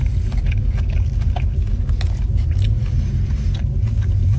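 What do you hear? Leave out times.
Steady low rumble of a car heard from inside its cabin, with faint scattered clicks from chewing and handling the food.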